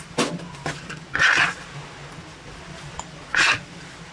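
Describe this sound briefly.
Chef's knife cutting an onion on a plastic cutting board.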